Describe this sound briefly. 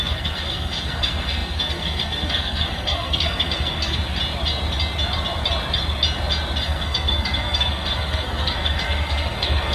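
Metra commuter train approaching, a low rumble that slowly grows louder as it nears.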